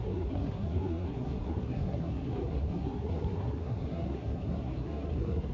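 Steady low rumble of a long descending escalator in an underground station hall, even throughout with no clatter or breaks.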